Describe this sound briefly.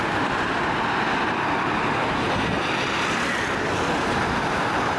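Steady city road traffic: cars, vans and a motorbike driving past, engines and tyres running on the road.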